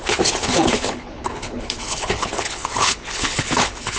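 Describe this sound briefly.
Hands handling a DVD box set: a slip cover and fold-out cardboard digipak being opened and shuffled, with scattered rustles, scrapes and light clicks.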